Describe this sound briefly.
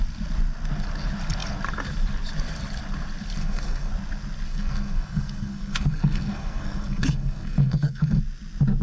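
Water sloshing around legs wading through shallow seawater, over a steady low rumble.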